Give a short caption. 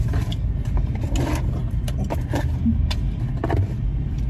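Clear plastic clamshell food container being handled and pried open: scattered sharp plastic clicks and scrapes.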